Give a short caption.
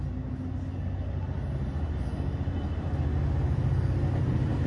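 Metra diesel commuter train pulling out.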